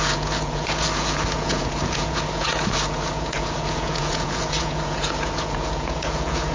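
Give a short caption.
Oracle cards being dealt one at a time from the deck and laid down on a cloth, short taps and scrapes of card on card scattered irregularly throughout, over a steady low hum.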